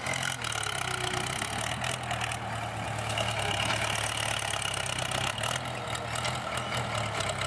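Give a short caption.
Ford 6610 tractor's four-cylinder diesel engine running steadily as the cane grab loader is driven up to a cane pile, its pitch shifting slightly now and then. A dense crackle of clicks runs over the engine note.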